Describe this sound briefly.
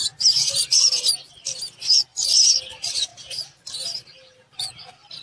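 Nestlings begging for food.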